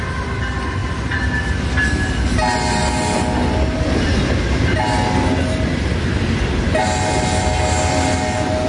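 Locomotive horn sounding three blasts (a first, a shorter second, and a longer third that is still going at the end), over the steady rumble of a passing train.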